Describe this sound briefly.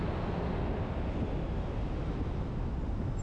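City traffic and road noise heard from a moving car: a steady rumble of engines and tyres on the street.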